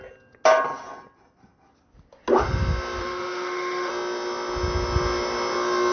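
A short metallic clank about a second in. At about two and a half seconds the press's 3 hp two-stage hydraulic power pack comes on with a thump and then runs with a loud, steady whine, driving the ram against a block to build pressure up to the relief valve's setting.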